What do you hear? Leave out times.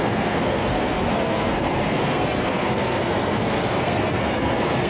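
Flash-release discharge from Hitokura Dam: a jet of water from an outlet in the concrete dam wall crashing into the stilling basin below. It makes a steady, even rush of falling water that does not let up.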